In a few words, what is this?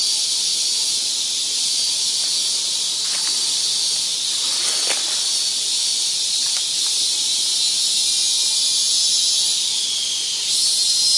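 insects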